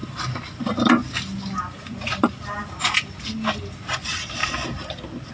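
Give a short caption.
Small plastic sensor being handled over engine-bay plastic: rubbing with a few sharp clicks and knocks.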